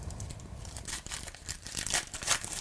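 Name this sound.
card pack wrapper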